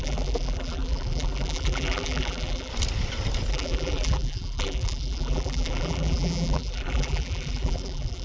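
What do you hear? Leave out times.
Yeti SB6 full-suspension mountain bike running fast down a packed-dirt trail: steady wind rush on the microphone over tyre noise, with frequent rattles and clacks from the bike.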